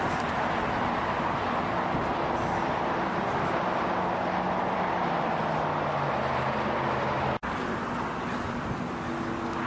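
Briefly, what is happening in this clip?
Steady noise of jet aircraft and road traffic.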